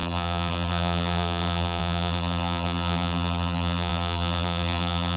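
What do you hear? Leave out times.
Heavy emergency vehicles' engines idling steadily.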